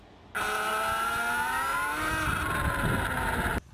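Sur Ron electric dirt bike's motor and ASI controller whining, the pitch climbing as the bike speeds up and then easing back down, over a low rumble. It cuts in about half a second in and stops abruptly just before the end.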